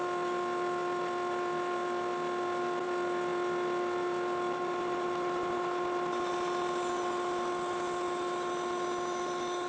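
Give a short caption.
Bandsaw and 4-inch Grizzly dust collector running with a steady hum, while the bandsaw blade cuts a wooden board held in a taper jig. An added high hiss of the cut comes in three stretches.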